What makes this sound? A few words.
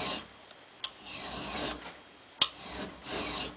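metal file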